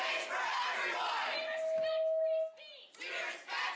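A crowd of protesters shouting a line together in unison ("Except you, you do not deserve a space!"). About halfway through, one long held shout breaks off, and after a short lull the shouting starts again.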